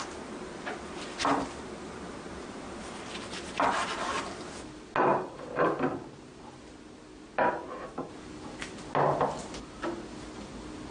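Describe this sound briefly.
Knife slicing through a rolled egg-omelette gimbap and knocking onto a wooden cutting board.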